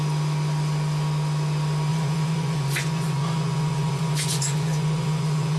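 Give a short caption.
Kitchen knife cutting bok choy on a wooden cutting board.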